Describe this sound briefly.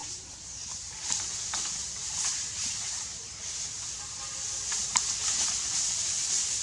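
Bamboo stems and leaves rustling and knocking as young macaques climb through them: several short sharp clicks over a steady high hiss.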